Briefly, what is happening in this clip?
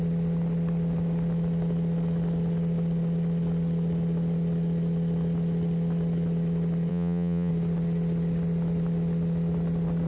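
Motorboat engine running at a constant speed, a loud, even drone that holds one pitch throughout.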